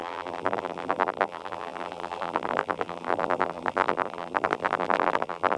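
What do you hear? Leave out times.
Wind rushing over the microphone on a Suzuki Bandit 1250 motorcycle at road speed.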